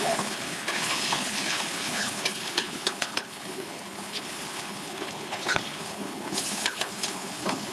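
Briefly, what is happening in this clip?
Roti flatbread, a slice of ham and an egg sizzling on a hot flat-top griddle, with metal tongs clicking against the steel several times.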